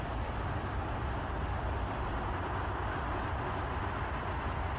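Steady low rumbling background noise outdoors, with a faint short high chirp repeating about every second and a half.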